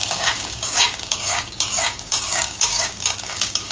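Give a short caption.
Steel ladle scraping and clinking in an iron kadai while hot fried tempering sizzles as it goes into a pressure cooker.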